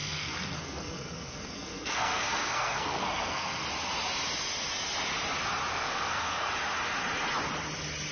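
OHA SL 1325 CNC cutting machine cutting steel sheet: a loud, steady hiss starts suddenly about two seconds in as the cut begins and drops away near the end, with a quieter machine hum before it.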